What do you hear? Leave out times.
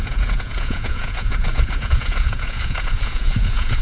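Water skis planing fast across lake water, a steady rush of water and spray with a heavy wind rumble on the camera's microphone.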